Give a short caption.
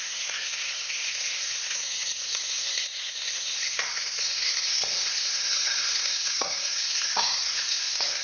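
Chicken pieces frying in hot oil in a metal wok: a steady sizzle, with scattered sharp clicks.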